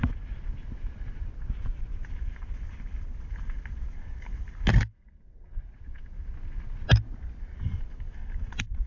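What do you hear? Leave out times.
Wind buffeting and rumble on an action camera riding along on a mountain bike over a dirt trail, with scattered knocks and rattles from the bike on rough ground.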